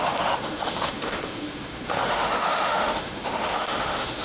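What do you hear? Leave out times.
Coloured pencil scratching across sketchbook paper in short, uneven strokes as a design is drawn.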